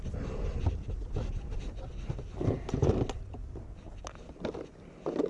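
Wind buffeting the microphone at first, then clicks and knocks of a small plastic cooler box being unlatched and its lid swung open, with a sharp click about four seconds in.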